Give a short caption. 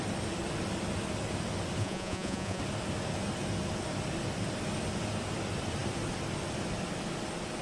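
Steady engine drone and rushing-air noise, with a few faint steady tones running through it.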